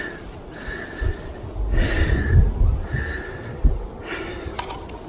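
A person breathing close to the microphone, about five short breaths roughly a second apart, over a low rumble.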